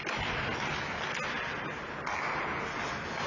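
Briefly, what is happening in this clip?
Ice hockey play in a rink: sharp bangs.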